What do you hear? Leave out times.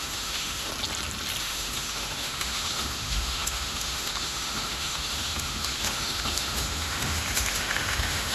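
Pieces of meat frying in fat in a pan.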